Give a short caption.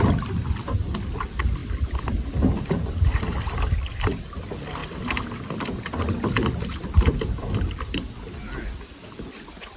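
Water sloshing around people wading and shifting an aluminum boat hull in shallow water, with wind rumble on the phone microphone and occasional knocks against the hull.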